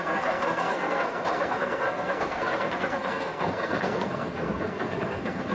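Roller coaster train rolling over the crest of the lift hill and starting down the first drop: a steady running noise of its wheels on the steel track.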